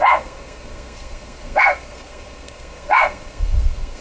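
A dog barking, three single barks about a second and a half apart, with some low handling noise near the end.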